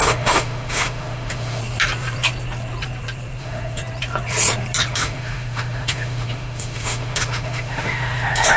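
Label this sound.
rooster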